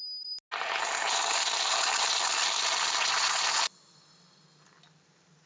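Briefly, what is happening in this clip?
A Bialetti Brikka moka pot on the hob hissing and sputtering loudly as the brewed coffee erupts through its pressure valve.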